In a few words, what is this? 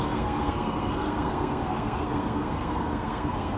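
birds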